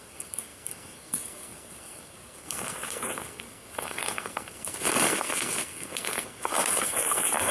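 Plastic sheeting and a plastic bag rustling and crinkling as they are carried and handled, in irregular bursts starting about two and a half seconds in and loudest near the end.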